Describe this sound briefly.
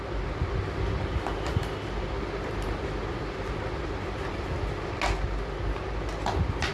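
Steady hum of an electric fan running in a small room, with a few sharp clicks and handling noises from scissors and cardboard food boxes being opened.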